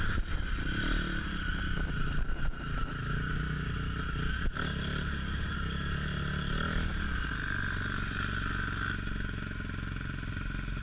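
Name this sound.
motorcycle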